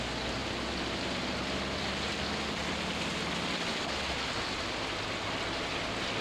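Heavy rain on a motorhome's windscreen and roof, heard from inside the cab while driving, with tyres on the wet road and a low steady engine drone underneath.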